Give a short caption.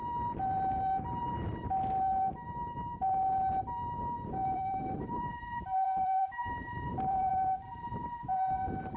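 Japanese ambulance siren sounding its two-tone call, steady high and low notes alternating slowly over and over.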